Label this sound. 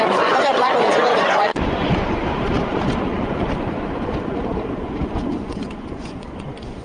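chatter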